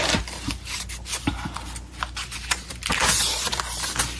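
Paper pages of a handmade junk journal rustling as they are handled, with small soft clicks, and a louder rustle as a page is turned about three seconds in.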